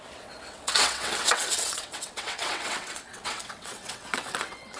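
Chopsticks clicking and scraping among a box of candied sweets, the pieces rattling against each other and the box in irregular clatters, busiest about a second in.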